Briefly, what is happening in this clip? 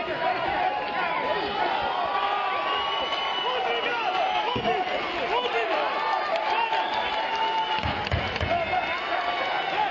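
Fight crowd shouting and cheering, many voices overlapping without a break, with a few dull thumps in the mix.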